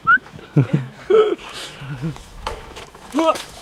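Short wordless vocal exclamations from a person, about five brief calls sliding up and down in pitch, with a few light clicks and rattles of a wire-mesh gate being handled in between.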